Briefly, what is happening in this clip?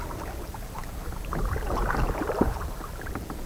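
Double-bladed kayak paddle strokes on alternating sides: water splashing and dripping off the blades in scattered small spatters, over a steady low rumble.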